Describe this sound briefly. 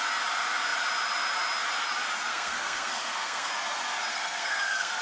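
Two Kitfort upright stick vacuum cleaners (KT-535 and KT-509) running steadily with their carpet brush heads on a rug: an even rush of motor and airflow with a thin high whine over it.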